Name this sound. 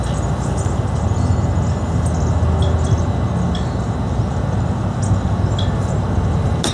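golf club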